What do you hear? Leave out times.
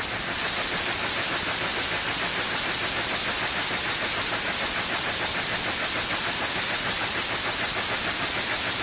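Jacquard weaving loom running at speed: a loud, fast, unbroken clatter of the shuttle-less loom beating in weft after weft as it weaves a patterned crest into the cloth.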